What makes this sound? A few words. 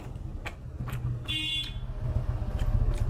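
motor vehicle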